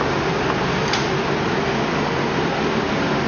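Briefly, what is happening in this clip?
Kinkisharyo light rail train coming to a stop.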